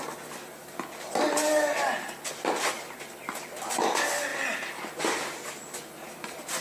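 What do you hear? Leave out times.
A tennis rally.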